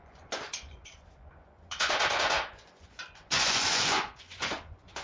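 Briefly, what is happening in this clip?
Pneumatic impact wrench hammering in short bursts, about six in all, undoing fasteners on a car's underbody.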